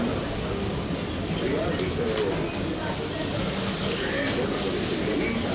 Mercado Lanza - antiguo mercado lanza
registrado por: Bernarda Villagomez
La Paz, Bolivia